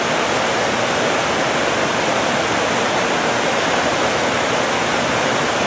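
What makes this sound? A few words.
river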